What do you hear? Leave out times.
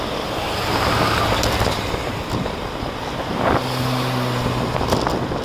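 Wind rushing over the microphone of a bike-mounted camera while riding, over tyre and road noise, with a few sharp clicks.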